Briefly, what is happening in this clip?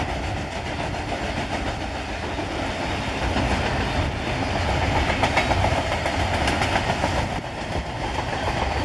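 Double-stack container freight train rolling past: a steady rumble and rattle of the cars' wheels on the rails.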